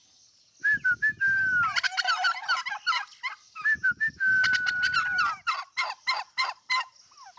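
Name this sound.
turkey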